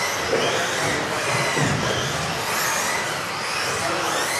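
Several RC off-road buggies racing, their electric motors whining and rising and falling in pitch as they accelerate and brake, over the hiss of tyres on the track. A sharp knock comes about half a second in.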